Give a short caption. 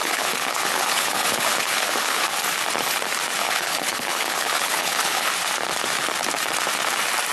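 Steady rain falling, with many individual drops hitting close by.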